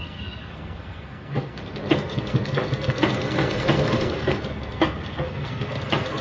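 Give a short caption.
Electric sewing machine running in spurts as it stitches cloth, with a fast even clatter of the needle mechanism.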